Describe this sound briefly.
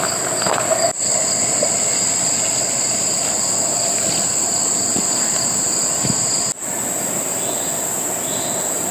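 Insects calling in a steady high-pitched drone.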